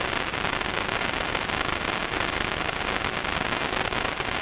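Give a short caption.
Steady, even hiss of static with no change in level and no engine or propeller tone in it, typical of the audio channel of an analog FPV video receiver recording.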